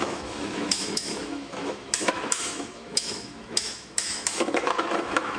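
Two Infinity Nado metal-rimmed spinning tops battling in a plastic stadium. They clash again and again with sharp metallic clacks, a dozen or so at irregular spacing, over the scraping hiss of the tops spinning on the plastic.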